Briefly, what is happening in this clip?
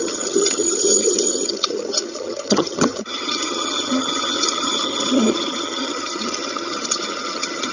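A scuba diver's breathing heard underwater: the regulator hisses on each inhalation and bursts of exhaled bubbles follow, in a slow repeating cycle.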